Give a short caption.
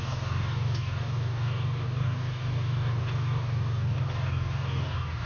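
A motor vehicle's engine running steadily while under way, a loud low drone with a few short knocks and rattles.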